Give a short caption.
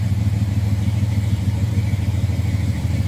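Hellcat-swapped Dodge Ram 1500's supercharged 6.2-litre Hemi V8 idling steadily through its exhaust, a loud, deep, even engine note.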